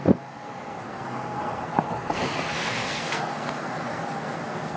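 Road noise inside a moving car: a steady hum of tyres and engine, with a light knock near the start and a louder rush of hiss for about a second, about two seconds in.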